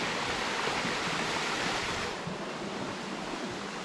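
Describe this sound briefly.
Small waterfall cascading in thin streams over rock ledges into a pool.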